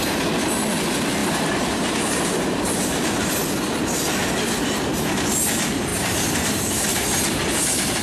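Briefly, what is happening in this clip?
Freight train of boxcars and covered hopper cars rolling past at steady speed: a loud, even rolling noise with irregular wheel clicks over the rail joints.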